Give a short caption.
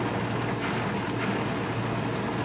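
Steady hum of a soybean processing machine running, with a hiss that swells now and then as crumbly soybean pulp pours down onto a heap.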